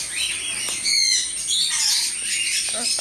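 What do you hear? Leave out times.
Several birds chirping and tweeting in quick, overlapping short calls, over a steady high-pitched whine.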